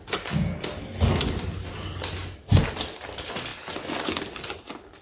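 Irregular small clicks and rustles of a bag strap and its metal clips being handled and fitted to a bag, with a sharper click about two and a half seconds in and another near the end.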